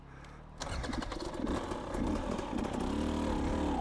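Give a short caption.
KTM enduro dirt bike engine revving as it climbs a rocky trail, its pitch rising and falling with the throttle.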